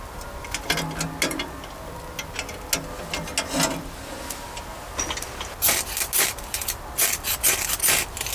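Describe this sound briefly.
Objects being handled.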